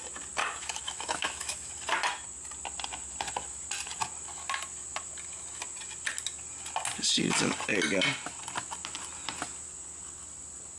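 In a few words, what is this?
recoil starter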